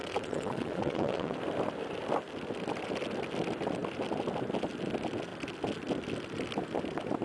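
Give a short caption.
Wind rushing over the microphone and the rolling rattle of a mountain bike coasting fast downhill on asphalt.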